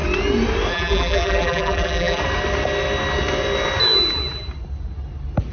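Tefal ZC420 slow juicer's motor running its self-cleaning cycle: a steady whirr with a high whine that rises as it gets going, then winds down and stops about three and a half seconds in. A single sharp click near the end.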